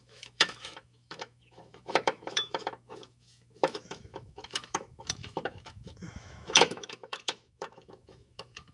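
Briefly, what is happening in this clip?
A 14 mm socket wrench on a long extension clicking and clinking against metal in irregular clusters while it loosens a bolt to slacken the serpentine belt.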